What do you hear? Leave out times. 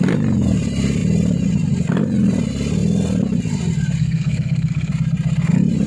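BMW R18's 1,802 cc boxer twin running through custom slip-on mufflers, revved repeatedly by hand on the throttle. The revs rise and fall back to idle several times.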